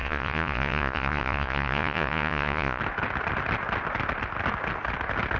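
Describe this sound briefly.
Audience applauding.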